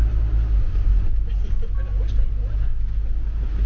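Steady low rumble of a double-decker bus's engine and running gear, heard from inside on the upper deck.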